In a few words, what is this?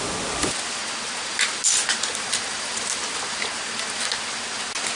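scroll saw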